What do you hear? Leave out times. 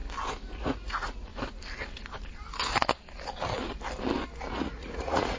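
Close-miked biting and chewing of frozen foam ice.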